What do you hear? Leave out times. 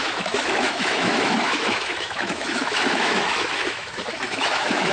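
Muddy ditch water being bailed by hand with a plastic basin.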